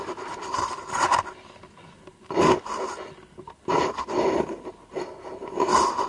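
A stuck off-road vehicle's engine revving in about four surges while its wheels spin and scrape without grip, digging the vehicle in deeper. The loudest surge comes about two and a half seconds in.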